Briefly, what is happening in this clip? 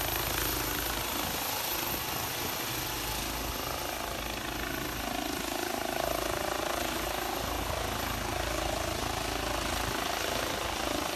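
Airbus EC135 rescue helicopter's main rotor and twin turbine engines, lifting off and climbing away; its sound is steady and fades slowly as it moves off.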